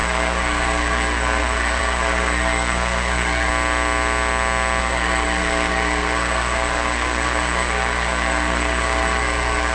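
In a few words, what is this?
electrical hum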